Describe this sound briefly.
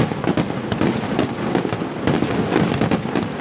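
Fireworks in a rapid-fire barrage.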